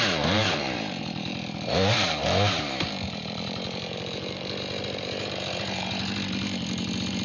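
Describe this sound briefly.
Husqvarna 440e two-stroke chainsaw running at full throttle while cutting through a log, its pitch wavering under load.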